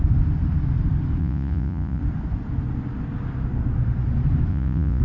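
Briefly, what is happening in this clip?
Wind rumbling on the microphone over the distant steady hum of a radio-controlled Flightline Spitfire 1600mm model plane's electric motor and propeller.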